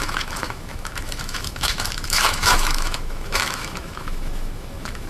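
Foil trading-card pack wrappers crinkling and tearing as a pack is ripped open and the wrapper crumpled, in a string of crackles that are loudest about two and a half seconds in, with a last small rustle near the end.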